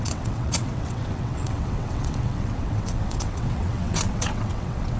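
Scattered sharp clicks and crinkles of artificial flower stems and their plastic leaves being handled and pushed into a floral arrangement, the loudest about half a second in and twice about four seconds in, over a steady low background rumble.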